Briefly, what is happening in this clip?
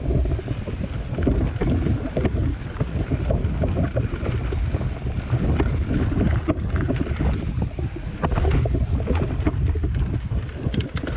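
Wind buffeting the microphone of a camera on a moving mountain bike, a steady low rumble, with the tyres rolling over a dirt trail.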